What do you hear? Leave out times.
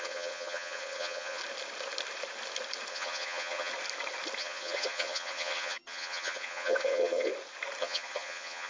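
Underwater sound through the camera's housing.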